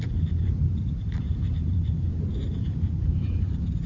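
Graphite pencil scratching on paper in a spiral-bound notebook as letters are written, in short faint strokes over a steady low hum.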